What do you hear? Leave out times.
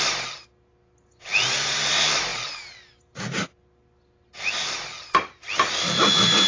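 Carpentry work on wooden furniture.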